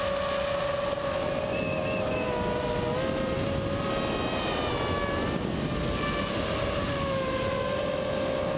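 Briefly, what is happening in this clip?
Electric motors and propellers of a small FPV drone on a 3S LiPo pack, heard close up through its onboard camera: a steady, loud whine made of several tones.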